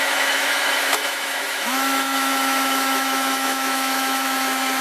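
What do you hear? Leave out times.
Laser cutting machine running while it cuts stainless steel sheet.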